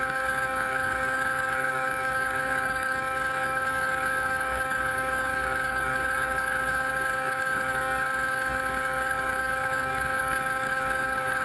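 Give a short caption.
Electric motors and propellers of a small camera drone, heard from the camera on board: a steady whine made of several held tones.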